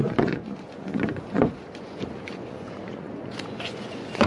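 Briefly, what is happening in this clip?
Several dull thumps and knocks as a gopher rockfish is handled and put on a stringer in a kayak.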